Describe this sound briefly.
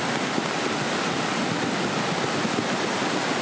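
A river in full flood: a fast, muddy torrent of churning floodwater rushing with a steady, unbroken noise.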